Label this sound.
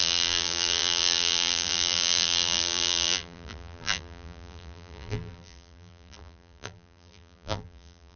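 movie camera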